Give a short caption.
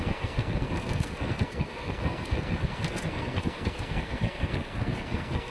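Wind buffeting the microphone of a moving e-bike, a dense, gusting rumble, mixed with road and traffic noise.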